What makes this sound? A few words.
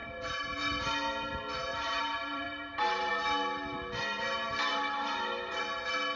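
church bells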